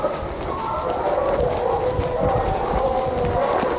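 A pack of foxhounds in full cry inside a barn, many overlapping howling voices at once, as they hunt round and round in it; the filmer and uploader take it for hounds on a fox.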